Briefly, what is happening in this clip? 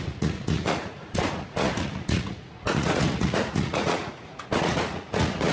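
Fireworks display.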